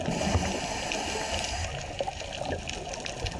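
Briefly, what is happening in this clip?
Scuba diver breathing through a regulator underwater.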